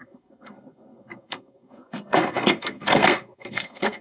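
Plastic outer shell of a Synology DS216 NAS being slid back onto its chassis: a few light clicks, then a quick clatter of plastic knocks and scrapes starting about two seconds in, loudest near three seconds.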